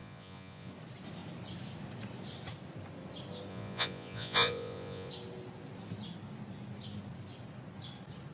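Two clinks about half a second apart: a ceramic plate knocking against a glass mixing bowl as margarine is scraped off it with a spatula. The second clink is the louder and rings briefly. Faint bird chirps run through the background.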